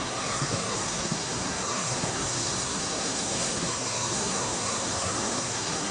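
Steady outdoor city background noise: a continuous, even roar of street traffic with no distinct strikes or changes.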